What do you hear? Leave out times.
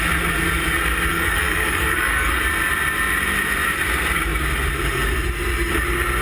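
Westfield sports car's engine at racing speed, heard from the open cockpit. The engine note climbs through the revs and drops back several times as the car accelerates and shifts or lifts, over a constant rush of wind on the microphone.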